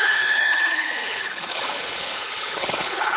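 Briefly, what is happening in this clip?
Jumbled shouting and hollering from several men at once.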